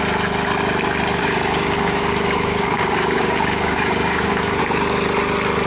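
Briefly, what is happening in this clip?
An engine runs steadily throughout.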